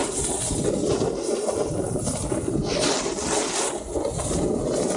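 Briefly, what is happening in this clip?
Snowboard sliding and carving over groomed snow at speed, its base and edge scraping the surface, with wind rushing over the microphone of a rider-carried camera; a steady rush with no breaks.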